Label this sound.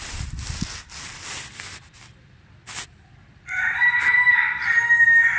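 rooster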